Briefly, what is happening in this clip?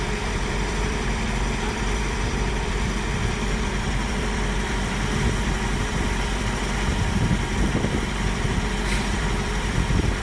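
Mobile crane's diesel engine running steadily as it hoists a load.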